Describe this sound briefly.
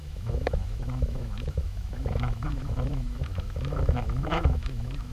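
Underwater recording of the towing boat's motor during trolling: a steady low drone with a slightly wavering hum, plus a few short clicks.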